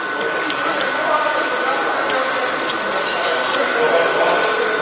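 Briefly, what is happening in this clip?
Indistinct chatter of people echoing in a large hall, over the running noise of an H0 model train, with a thin steady whine throughout.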